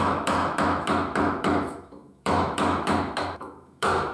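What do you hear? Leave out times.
Round wooden carver's mallet striking a carving gouge into cherry wood.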